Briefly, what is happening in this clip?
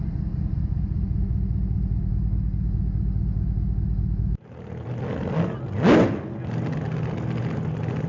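A 2015 Ram 1500 pickup driving, heard from under the truck near the rear axle and exhaust pipes: a steady exhaust drone with tyre and road noise, the engine note shifting slightly in pitch.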